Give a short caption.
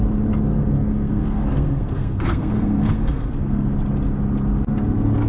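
A 2017 Ford Raptor's twin-turbo V6 engine running under load, heard from inside the cab, its note shifting a couple of times. A few short knocks come through from the truck on rough ground.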